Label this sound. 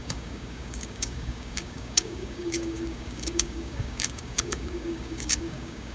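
hobby knife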